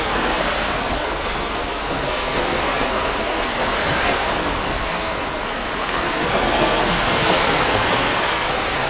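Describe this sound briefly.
Ocean waves breaking gently on the shore.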